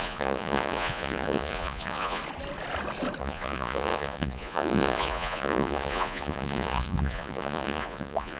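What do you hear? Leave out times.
Small choppy waves lapping and slapping against a small boat, irregularly, with wind buffeting the microphone.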